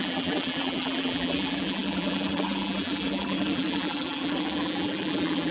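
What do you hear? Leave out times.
1948 Nash six-cylinder engine running noisily with no exhaust fitted.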